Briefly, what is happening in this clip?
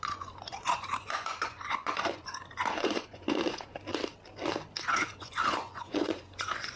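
Crushed ice being bitten and chewed close to the microphone: rapid, uneven crunching.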